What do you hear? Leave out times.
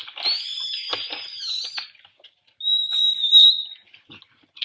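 Young macaque screaming as an adult macaque grabs and chases it to bite.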